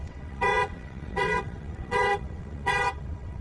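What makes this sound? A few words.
car alarm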